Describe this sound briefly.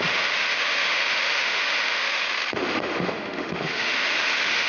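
Fireworks display.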